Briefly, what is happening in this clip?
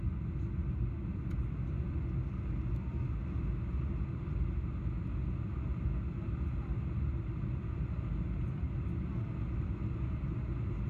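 Steady low cabin rumble of a Boeing 747-400 airliner in flight, its four engines and the rushing airflow heard from inside the cabin at a window seat over the wing.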